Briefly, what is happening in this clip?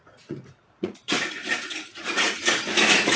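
Plastic and wooden toy kitchen set pieces (play plates, a teapot, baskets and play food) being picked up and set down on a tabletop. They clatter and clink in irregular bursts with short pauses between.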